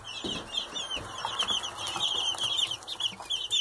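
A brood of Barred Rock chicks peeping continuously, many short high chirps overlapping one another.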